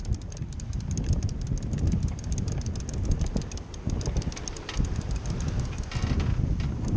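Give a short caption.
Strong wind buffeting the microphone over the rush and splash of water along a sailboat's hull in choppy water.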